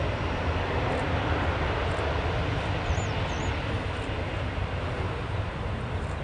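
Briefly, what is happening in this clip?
Boeing 737-400's CFM56-3 turbofan engines at takeoff power during the takeoff roll.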